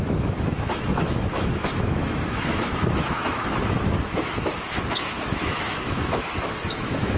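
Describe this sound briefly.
Kominato Railway KiHa 200 diesel railcar running along the line: a steady rumble with the wheels clicking over the rail joints.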